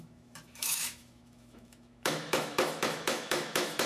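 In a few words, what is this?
mallet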